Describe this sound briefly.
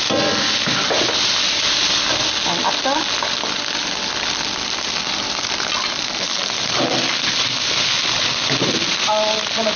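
Squid fried rice sizzling in a wok over a gas flame, a steady frying hiss.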